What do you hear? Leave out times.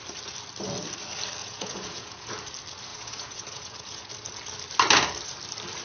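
Butter garlic chicken gravy sizzling and simmering in a non-stick frying pan while a wooden spatula stirs it, with a few soft knocks of the spatula on the pan.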